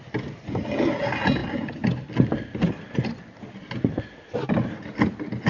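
Footsteps in work boots on bare OSB roof sheathing: irregular thuds, about two a second.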